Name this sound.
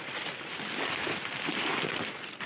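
footsteps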